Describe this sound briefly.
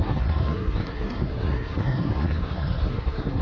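Wind buffeting the action camera's microphone while cycling, with the rumble of the mountain bike's tyres on pavement rising and falling.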